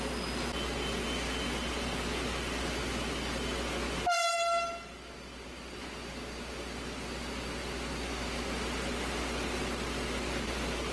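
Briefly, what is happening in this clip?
Steady low drone of a diesel passenger train standing at the platform with its engine running.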